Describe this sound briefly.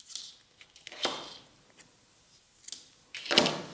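Handling noises from working with the crocheted yarn bag and tools.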